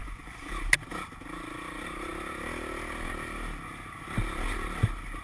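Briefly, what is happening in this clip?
Dirt bike engine running under riding load, its revs rising and falling. Occasional short sharp knocks cut through it, the loudest sounds.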